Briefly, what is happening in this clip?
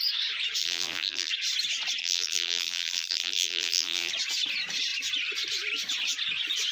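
Domestic pigeons cooing again and again, over a constant high chirping of many birds.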